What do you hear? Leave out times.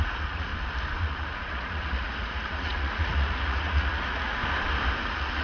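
Whitewater river rushing steadily, with wind buffeting the microphone in uneven low rumbles.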